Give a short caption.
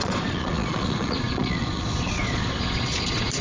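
Scattered sharp clicks and small handling rattles as test leads are plugged into a Fieldpiece SC640 clamp meter and handled for a capacitor test, over a steady low hum.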